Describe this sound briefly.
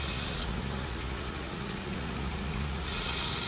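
Honda Integra DC2's B20B VTEC four-cylinder engine running while driving, holding steady revs for long stretches.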